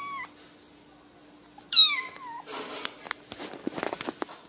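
Kitten meowing twice, high calls that fall in pitch; the second, about two seconds in, is the louder. Rustling with a few sharp clicks follows.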